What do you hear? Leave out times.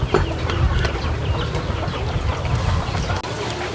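Chickens clucking in the background over a steady low rumble.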